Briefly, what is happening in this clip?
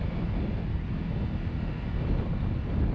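Heavy wind buffeting on the microphone over a Honda CRF250 Rally's single-cylinder engine running steadily while riding on a dirt track.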